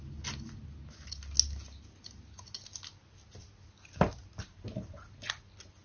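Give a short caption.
Small clicks, taps and rustles of hands handling an opened Samsung Galaxy A50's frame and flex cables on a silicone repair mat.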